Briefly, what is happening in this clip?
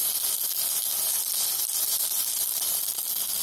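Plantain pieces frying in hot oil in a clay cazuela over a wood fire: a steady sizzle full of small crackles and pops.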